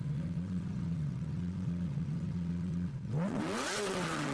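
Lamborghini Aventador SV's naturally aspirated V12 idling loudly and steadily while parked, then free-revved once about three seconds in, its pitch rising sharply and falling back.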